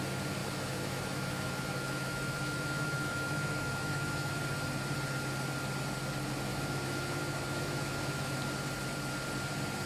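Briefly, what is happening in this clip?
Two-spindle automatic wet tile cutter starting up: a rising motor whine that settles into a steady high whine over an electric-motor hum.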